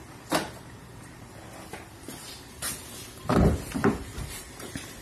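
Clicks and clunks from a car door: a light click about half a second in, then a loud clunk about three and a half seconds in and a second one half a second later.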